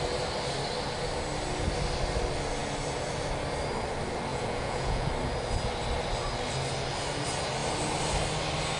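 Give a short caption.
Electric motor and propeller of a ParkZone Albatros radio-controlled biplane in flight overhead.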